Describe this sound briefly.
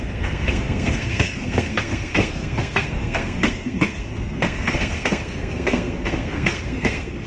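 Coach wheels clattering over rail joints on a moving express train hauled by a WDM-3A diesel locomotive.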